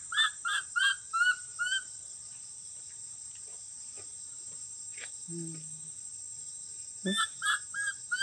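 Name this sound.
insects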